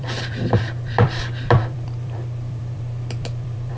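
Two sharp computer mouse clicks about half a second apart, a second or so in, after a few soft handling sounds, over a faint steady low hum.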